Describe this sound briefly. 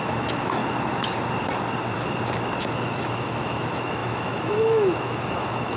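Tennis ball being hit back and forth: sharp pops of the ball off racket strings and on the hard court.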